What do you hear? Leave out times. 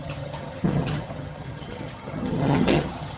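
Locomotive-hauled passenger train heard from inside an N-Wagen coach as it pulls out.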